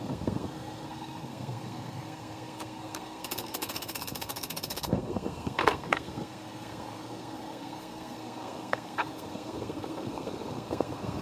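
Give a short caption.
Workshop power-tool noise.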